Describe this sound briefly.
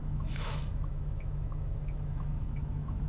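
Inside a truck cab.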